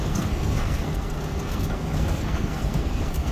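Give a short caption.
Car driving at a steady road speed: a steady low rumble of tyres on the road with a constant engine hum.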